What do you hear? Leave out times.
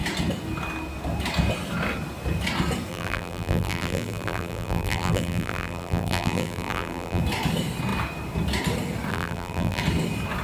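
A MYZG-100 paper lid forming machine running in production, its turret and forming dies making a steady, regular mechanical clatter of repeated strokes under a steady high whine.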